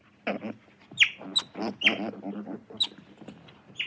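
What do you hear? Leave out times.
Birds calling.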